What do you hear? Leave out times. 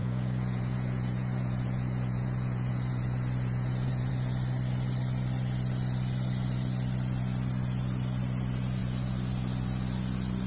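Construction machinery engine running steadily at one speed, a low, even hum that does not change.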